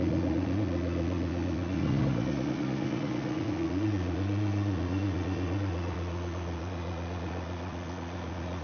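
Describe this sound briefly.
Nissan GT-R's twin-turbo V6 running as the car pulls away at low speed, its engine note rising and falling several times as it is driven off.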